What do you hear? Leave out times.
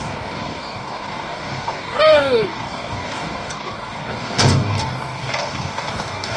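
Diesel engine of a Caterpillar wheel loader running under load as it tows a dead tank truck on a chain, with a steady, slightly wavering whine.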